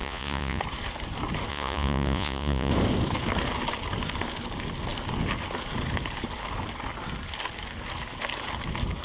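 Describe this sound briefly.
Mountain bike riding fast down dirt singletrack: a steady rush of wind on the microphone over the crunch of tyres on dirt, with frequent clicks and rattles from the bike jolting over bumps.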